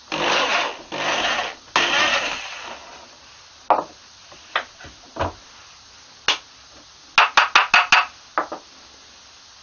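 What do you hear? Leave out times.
Electric drill with a 9 mm bit boring into a wooden block through a wooden drill guide: the motor whine rises as it spins up, holds steady.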